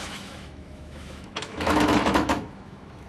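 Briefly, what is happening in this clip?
Knocks and handling noises with two brief louder scraping stretches.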